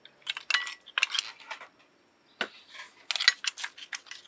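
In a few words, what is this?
clam shells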